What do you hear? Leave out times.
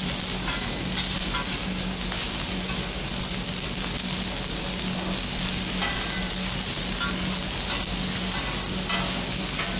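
Vegetables sizzling on a teppanyaki iron griddle, with the metal spatulas repeatedly clicking and scraping on the plate.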